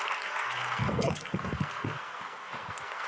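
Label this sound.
applause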